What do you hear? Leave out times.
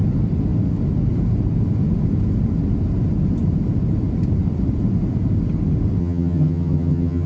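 Airliner cabin noise during the landing descent: a steady, even low roar of engines and airflow heard from a window seat.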